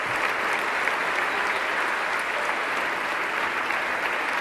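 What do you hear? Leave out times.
Large theatre audience giving a standing ovation: sustained, dense applause.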